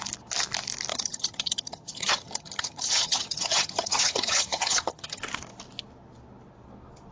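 Foil wrapper of a baseball card pack being torn open and crinkled by hand: a dense run of crackling that stops about six seconds in.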